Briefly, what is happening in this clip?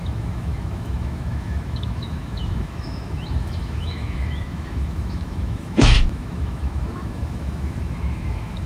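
Outdoor waterside ambience.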